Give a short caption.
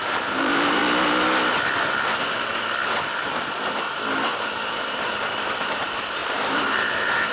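KTM 350 EXC-F enduro bike's single-cylinder four-stroke engine revving up and down under way, with heavy wind rush on the helmet-mounted camera.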